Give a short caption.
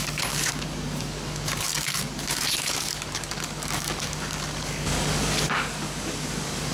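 Bench handling with knocks and clicks and liquid poured into a tank.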